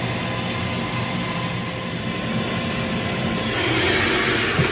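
Ninja Foodi AG301 indoor grill's fan running steadily with a low hum. About four seconds in, a hiss begins as food goes onto the preheated grill plate, with a short knock just after.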